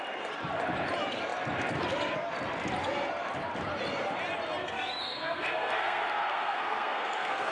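A basketball dribbled on a hardwood court, bouncing repeatedly from about half a second in, over arena crowd noise and voices.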